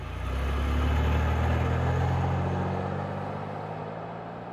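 Car engine running as the car drives off, the engine sound swelling to its loudest about two seconds in and then fading away.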